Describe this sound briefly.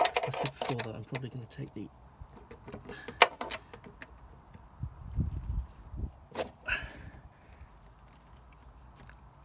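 Metal spanner clinking and clicking against a nut on the wiper motor linkage as it is tightened by hand. The sound comes in short irregular clusters of sharp metallic clicks with quiet gaps between.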